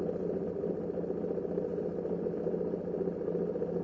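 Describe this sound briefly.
Motorcycle engine idling steadily.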